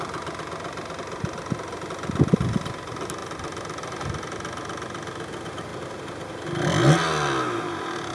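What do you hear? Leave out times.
Yamaha DT125's single-cylinder two-stroke engine running at a low idle and blipped several times, each blip a quick rise and fall in pitch, with a few short pops in between.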